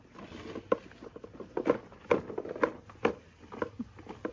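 Plastic toys knocking and clattering: a toy dump truck loaded with toy monster trucks being pushed along, giving a string of irregular sharp knocks.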